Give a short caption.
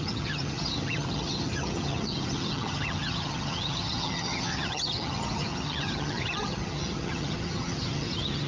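Birds calling in open-air ambience: scattered high chirps throughout.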